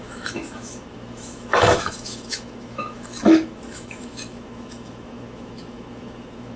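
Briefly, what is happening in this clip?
Aluminium foil being cut with a pocket knife and handled: scattered soft crinkles and scrapes.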